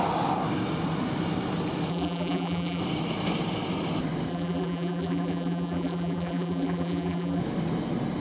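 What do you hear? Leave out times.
Steady road, tyre and engine noise of a car cruising at highway speed, heard inside the cabin.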